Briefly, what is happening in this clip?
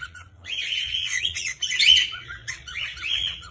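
Cockatiels singing and chattering.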